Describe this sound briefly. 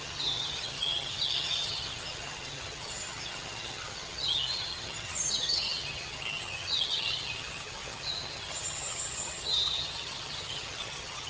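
Countryside nature ambience: several birds chirping and calling on and off over a steady background noise.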